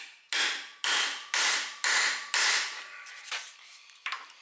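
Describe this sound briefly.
Hand tools on the cast-iron block of a 1946 Ford flathead V8, a ratchet and socket working a seized bolt by the water pump.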